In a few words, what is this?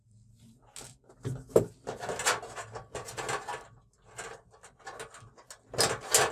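electric screwdriver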